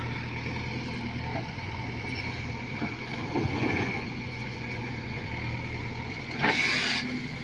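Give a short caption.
JCB 3DX backhoe loader's diesel engine running steadily as the backhoe arm digs, with scattered sharp clanks and knocks from the bucket and linkage.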